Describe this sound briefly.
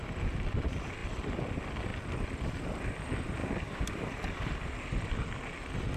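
Wind buffeting the microphone and mountain bike tyres rolling along the trail while riding, loudest in the first part and fading steadily as the bike slows.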